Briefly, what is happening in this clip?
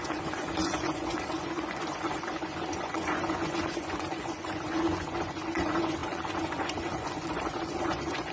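Pot of pork spare ribs simmering in a sauce of banana catsup, cola and soy sauce, bubbling steadily with scattered louder pops, over a steady low hum.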